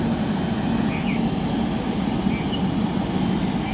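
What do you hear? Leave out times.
Steady, distant running of a taxiing jet airliner's engines, mixed with the murmur of onlookers' voices and a few short high chirps.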